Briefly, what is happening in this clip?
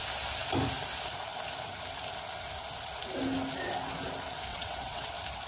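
Lentils, chopped tomatoes and green chillies sizzling in hot oil in an aluminium pressure cooker while being stirred with a spoon, with a few sharp clicks of the spoon against the pot.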